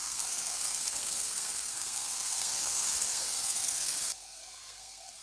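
Batter-coated boiled chickpeas sizzling as they deep-fry in hot oil: a steady high hiss that drops suddenly to a much fainter level about four seconds in.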